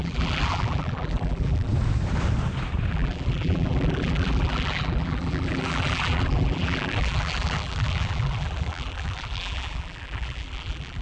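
Wind buffeting a GoPro's microphone while skiing downhill, with the hiss of skis carving turns on packed snow swelling every couple of seconds. The rush eases off in the second half as the skier slows.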